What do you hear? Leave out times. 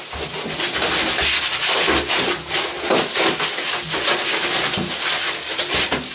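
Irregular rustling and crinkling of a self-adhesive polyethylene foam (isolon) sheet and its plastic backing film as the foam is pressed and smoothed by hand onto a PVC sewer pipe.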